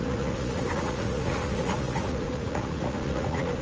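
Marker pen writing on a board: faint, quiet strokes and scratches of the felt tip.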